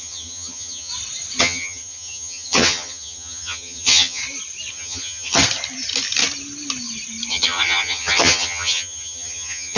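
Axe chopping and splitting firewood branches: about six sharp blows at uneven intervals, with smaller knocks and splintering between them. A steady high chirring of insects runs underneath.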